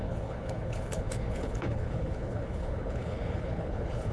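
Panini Prizm basketball cards being handled by hand and set down on a stack, giving a few light clicks and snaps, the sharpest about one and a half seconds in, over a steady room hum.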